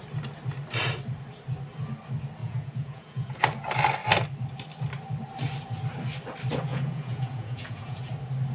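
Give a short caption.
Scattered knocks and clicks as a portable Bluetooth speaker's plastic case and circuit board are handled and set down. Under them runs a steady low drone with a pulsing texture, from an unseen source.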